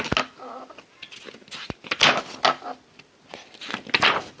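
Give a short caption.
Pages and cover of a hardcover picture book being opened and turned.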